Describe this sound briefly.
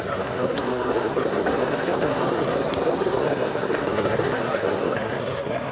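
Tomato and egg curry boiling hard in a wok.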